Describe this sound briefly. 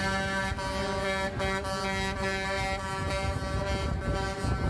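Air horns of several cement mixer trucks sounding together in long, overlapping held blasts at different pitches.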